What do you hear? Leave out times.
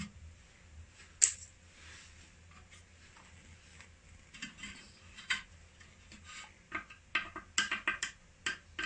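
Hands working inside an opened power inverter's sheet-metal case.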